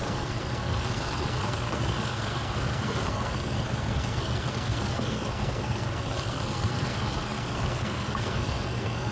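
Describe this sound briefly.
Steady hum and hiss of a pan of chopped bottle gourd cooking on a gas stove, with a few short clicks of a wooden spatula against the pan.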